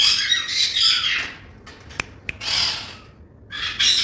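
Blue-and-gold macaw squawking in harsh, raspy calls: a long one lasting about a second and a half, then a shorter one near the three-second mark, and another starting just before the end. Two sharp clicks come between the calls.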